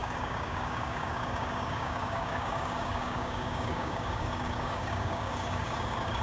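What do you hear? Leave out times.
Semi-truck's diesel engine running at low speed and idling as the tractor eases into place, a steady even rumble with a constant hum.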